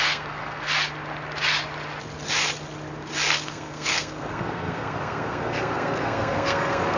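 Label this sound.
crow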